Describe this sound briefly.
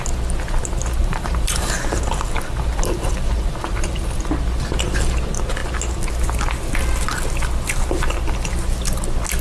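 A person chewing a mouthful of noodles coated in thick spicy sauce, with irregular wet mouth clicks and smacks throughout.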